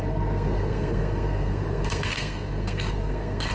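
Pistol reload by hand: a magazine pushed up through the magwell of a CZ pistol and seated, giving short clusters of sharp metal clicks and clacks in the second half. A steady fan-like hum runs underneath.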